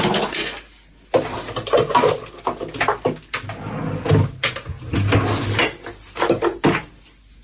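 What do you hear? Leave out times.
Bathroom items being picked up, moved and set down around a sink: irregular bursts of knocks, clinks and rustling with short pauses between.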